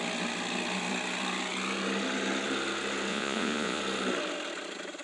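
Johnson Sea Horse 3 hp two-stroke outboard running steadily, then shut off about four seconds in, the engine sound cutting out and dying away within a second.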